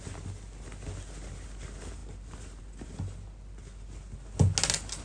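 Cotton shirt fabric and lace rustling as they are handled, with a short, much louder flurry of fabric rustle about four and a half seconds in as the shirt is lifted and shaken out.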